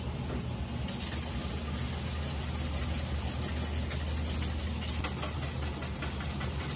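Steady low hum of restaurant kitchen equipment, with a hiss and many light clicks and clinks from about half a second in as the cook works at the stainless-steel bowls.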